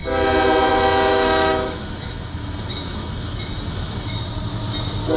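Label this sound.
train horn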